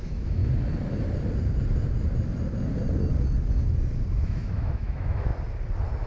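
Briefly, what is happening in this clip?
Wind buffeting the microphone of a camera on a paraglider in flight.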